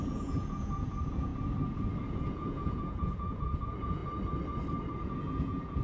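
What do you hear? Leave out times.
EMU electric local train running past.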